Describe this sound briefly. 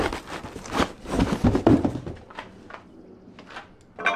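Plastic wrapping rustling and crinkling, with knocks and thunks from the cardboard box, as stainless steel exhaust pipes are pulled out of their packaging.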